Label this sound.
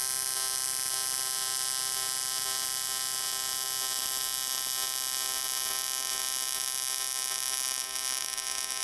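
TIG welding arc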